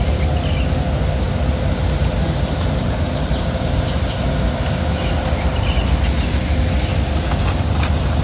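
Outdoor city waterfront ambience: a steady low rumble with a faint steady hum running through it, and a few light clicks near the end.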